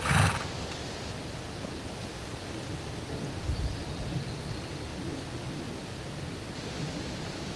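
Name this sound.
horse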